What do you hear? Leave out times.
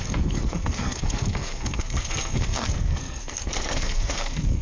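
Downhill mountain bike rattling and clattering at speed over rocks and roots.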